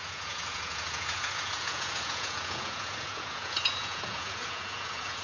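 Mobile crane's engine running steadily at idle, with a short high metallic clink about four seconds in.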